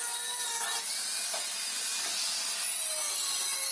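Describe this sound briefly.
Angle grinder cutting along the edge of floor tiles.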